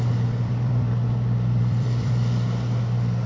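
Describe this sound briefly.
Motorboat engine running at speed with a steady low drone, over an even hiss of wind and water.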